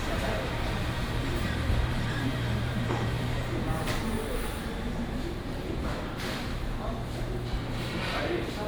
大展市場, Wugu Dist., New Taipei City - Traditional market
Preparing for market operation, Traditional market
Wugu District, 水碓路7-9號, 6 May